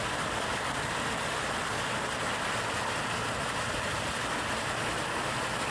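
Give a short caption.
Water cascading over the stone tiers of a pondless waterfall: a steady, even splashing rush.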